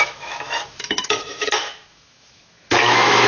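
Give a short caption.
A few light clicks and taps.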